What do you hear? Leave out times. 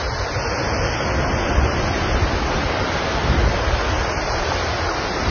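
Ocean surf washing onto the rocky shore, a steady hiss, with wind gusting unevenly on the microphone.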